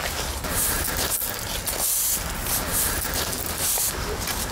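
Push broom sweeping stone dust across brick pavers to fill the joints: a few faint, scratchy brushing strokes, the clearest about two and four seconds in.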